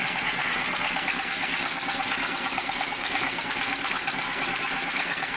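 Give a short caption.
Single-cylinder stationary diesel engine running steadily while belt-driving a village flour mill's grinder.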